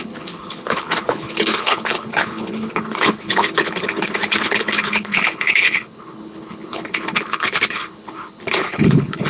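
Steel skimmer scraping and clicking against the inside of a hot clay-graphite crucible, scraping out leftover aluminium and dross in a string of quick scratches; it pauses for a couple of seconds near the end.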